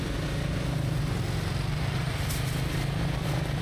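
Steady low rumble of motor traffic running close by, with a few faint clicks about two and a half seconds in.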